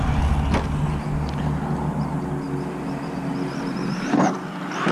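Team Associated RC10T3 truck's brushless electric motor whining faintly as it drives, over a low wind rumble, with a few sharp clicks: one about a second in and two near the end.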